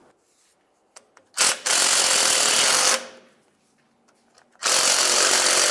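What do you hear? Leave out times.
A handheld power tool running in three short bursts.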